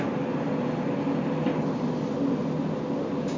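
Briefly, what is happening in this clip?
Diesel railcar engine idling with a steady hum, heard from inside the passenger cabin while the train stands still, with a few faint clicks.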